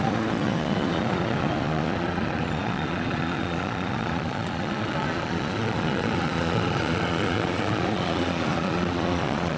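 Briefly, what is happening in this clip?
Dense city street traffic: minibus taxis, motorcycles, cars and trucks idling and creeping through a junction, a steady din of engines with people's voices mixed in.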